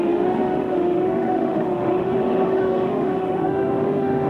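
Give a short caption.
Racing speedboat engines running hard out on the water: a steady droning buzz that drifts slowly up and down in pitch as the boats run their course.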